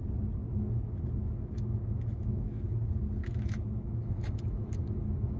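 Steady low road and engine rumble inside a car driving on a highway, with a few faint brief ticks around the middle.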